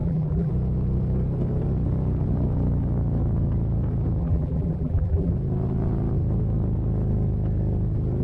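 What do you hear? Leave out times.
Harley-Davidson motorcycle's V-twin engine running at road speed, heard from on the bike, with the revs rising several times as it accelerates along the road.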